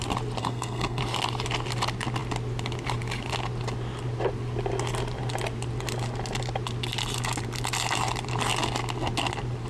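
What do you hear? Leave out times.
Wrapper of a 2019 Topps Stadium Club baseball card pack crinkling and tearing as it is pulled open by hand: irregular crackles with a few sharper snaps.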